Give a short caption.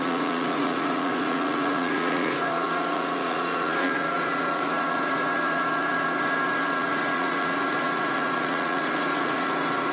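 Roadheader running unloaded in a test: a steady mechanical hum with several held tones over a light noise, from its motors and hydraulics as the boom swings the cutting head.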